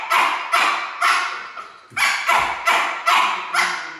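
A dog barking repeatedly, about two to three barks a second with a brief pause about two seconds in, each bark trailing off slowly in the room's echo.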